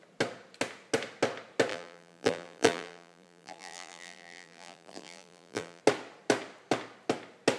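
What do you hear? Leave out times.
A metal spoon scraping frozen yogurt out of a plastic tub.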